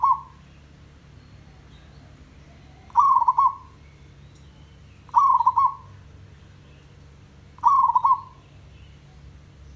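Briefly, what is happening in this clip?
Zebra dove cooing.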